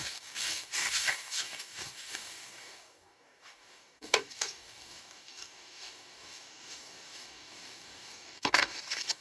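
Rustling and scraping as a gloved hand clears dirt and debris from old tractor parts. Then a single sharp knock a little under halfway through, and a short clatter of knocks near the end as the floor parts are worked loose.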